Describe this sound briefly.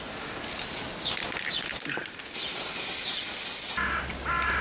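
Aerosol spray-paint can: clicks and rattles as it is handled.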